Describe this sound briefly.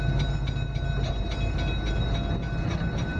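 GE 44-ton diesel locomotive's twin diesel engines running in a steady, loud drone, heard from inside the cab as the locomotive rolls.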